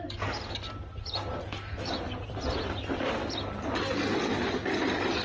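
Many birds singing and chirping together, with short, quick calls throughout and a low steady hum underneath.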